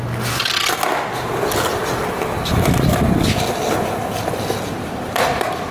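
Skateboard wheels rolling over a concrete sidewalk with a steady rumble that swells about two and a half seconds in, with sharp clacks of the board on the ground about half a second in and again near the end.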